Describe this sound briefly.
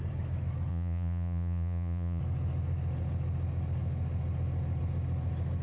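Cummins ISX diesel engine of a 2008 Kenworth W900L idling with a steady low hum, heard from inside the cab.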